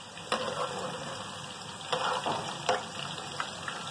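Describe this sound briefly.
Batter-coated potato slices (aloo pakoras) deep-frying in hot oil in an iron karahi, a steady sizzle.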